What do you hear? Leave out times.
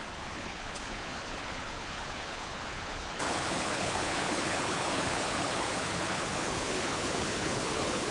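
Steady rush of a waterfall cascading over rock ledges.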